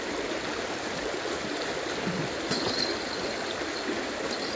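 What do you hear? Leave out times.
Steady rushing of flowing water, like a stream.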